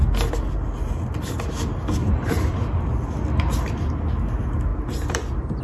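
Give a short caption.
Light clicks and rubbing of small metal parts as a threaded hose fitting is screwed and tightened onto a pressure-washer stubby trigger gun, with irregular handling noises.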